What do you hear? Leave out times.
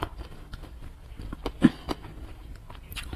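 A person chewing and crunching food with her mouth close to a lapel microphone, a steady run of irregular crisp clicks and crunches, with fingers picking through rice and sambal on the plate.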